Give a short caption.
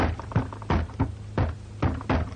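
Hands and forearms striking a wooden Wing Chun dummy (muk yan jong).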